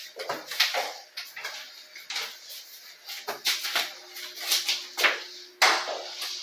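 Irregular clicks and rustles of a string of Christmas fairy lights being handled and draped over the plastic branches of a small artificial Christmas tree, the wire and small bulbs tapping and brushing against the needles; the sharpest click comes a little before the end.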